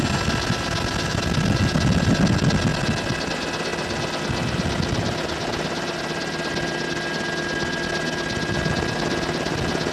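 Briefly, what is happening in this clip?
Helicopter in flight heard from inside the cabin.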